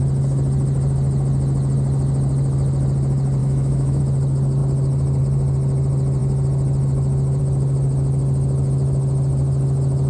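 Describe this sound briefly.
Helicopter engine and rotor running steadily, heard inside the cabin: a loud, even drone with a strong low tone and a thin high whine above it.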